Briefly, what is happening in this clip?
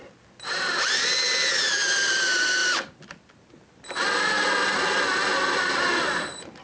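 DeWalt cordless drill/driver driving wood screws into pre-drilled hardwood.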